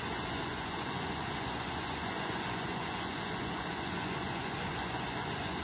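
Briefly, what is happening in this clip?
River rapids rushing over granite boulders, a loud, steady wash of water noise.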